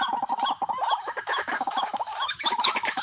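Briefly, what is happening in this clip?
White-breasted waterhen calls: a long run of rapidly repeated harsh notes, going on almost without a break, with a few short lulls.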